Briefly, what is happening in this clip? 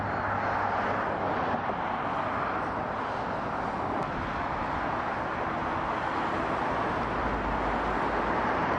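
Steady dual-carriageway traffic.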